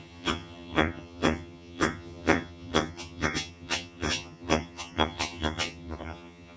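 Two masons' hammers striking natural stone, chipping and dressing building stones to shape: sharp knocks, about two a second at first, then quicker overlapping strokes, thinning out near the end.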